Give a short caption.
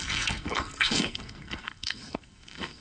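Close-miked chewing of a mouthful of rice and crisp fried fish.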